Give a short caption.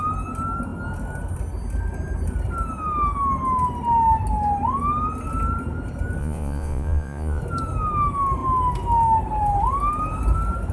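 Emergency vehicle siren in wail mode, heard from inside the responding vehicle's cab: the pitch climbs quickly.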